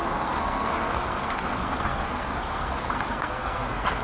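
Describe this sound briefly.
Old Hitachi UH081 excavator's diesel engine running steadily, with occasional sharp clicks and knocks.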